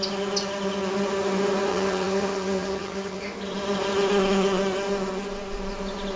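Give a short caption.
Bees buzzing in a steady, continuous drone.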